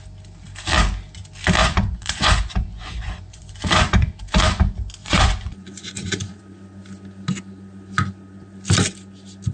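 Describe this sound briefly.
Kitchen knife chopping spring onions on a cutting board.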